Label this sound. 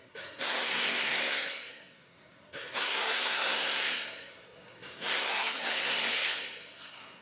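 wind noise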